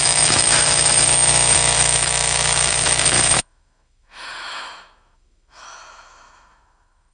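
Steady hissing, rushing noise with a thin high whine, cutting off abruptly a little under three and a half seconds in. After it come two faint, short breath-like exhalations about a second apart.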